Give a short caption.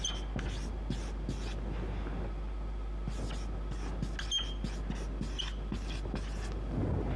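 Marker pen writing on a whiteboard: scattered short strokes and taps with a few brief squeaks, over a steady low hum.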